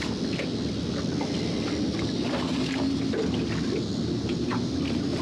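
Wind and water noise on a small fishing boat, with scattered light clicks and taps as fishing tackle is handled.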